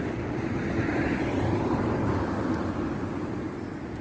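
Engine noise of a passing motor vehicle, a steady rumble that swells slightly and then fades toward the end.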